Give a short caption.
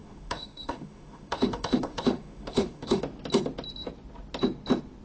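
A computerized sewing machine's control buttons pressed over and over at an uneven pace while a stitch pattern is chosen: each press is a click, most with a short high beep, mixed with some duller plastic knocks.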